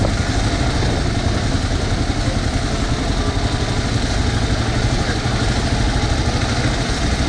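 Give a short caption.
Kawasaki KLR650's single-cylinder four-stroke engine running steadily at low speed, heard from the rider's seat as the motorcycle filters slowly between lines of stopped cars.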